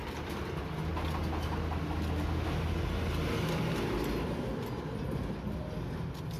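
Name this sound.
vehicle engine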